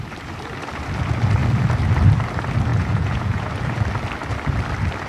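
Large crowd of service members applauding, with a low rumble underneath; it swells over the first couple of seconds and eases off near the end.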